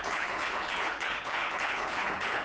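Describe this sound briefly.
Audience applauding.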